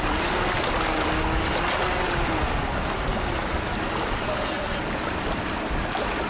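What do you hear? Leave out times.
Harbour ambience.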